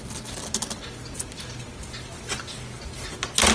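Light clicks and taps of small hand tools being picked up and set down, with one sharp, louder click near the end.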